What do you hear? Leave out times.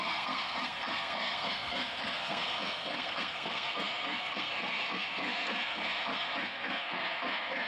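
Lionel O gauge Pere Marquette Berkshire model steam locomotive running, its RailSounds steam sound system giving steady rhythmic chuffing with a hiss over it.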